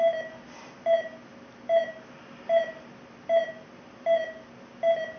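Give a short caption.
Philips IntelliVue X2 (M3002A) patient monitor sounding its SpO2 pulse tone.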